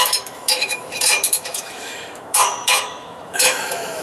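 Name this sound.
ratchet wrench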